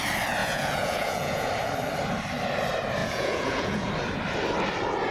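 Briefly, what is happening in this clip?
Model jet turbine of a giant-scale RC Tornado at full power on its takeoff run: a high whine over a steady rush.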